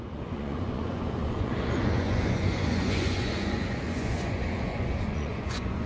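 City bus engine running with road traffic noise as an Ashok Leyland bus draws up to the stop; the rumble swells a couple of seconds in and then holds steady.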